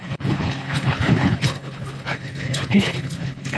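A dog panting close to the microphone.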